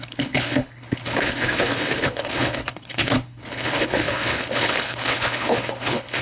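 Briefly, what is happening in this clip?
Packaging on a watercolour paint palette being crinkled and torn open by hand, with a couple of sharp clicks along the way.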